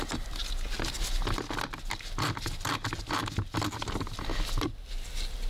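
Rapid, irregular clicking and scraping of a 5.5 mm socket on a hand driver turning a small screw out of the plastic cabin filter housing cover. It stops about four and a half seconds in.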